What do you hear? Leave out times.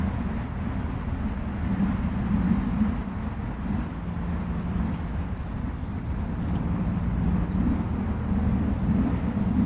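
Outdoor insect chorus: a steady, high, unbroken buzz from insects such as crickets, with a low rumble underneath.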